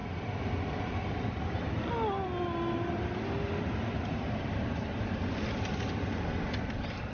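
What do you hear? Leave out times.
Steady low rumble of road and engine noise inside a moving pickup truck's cabin.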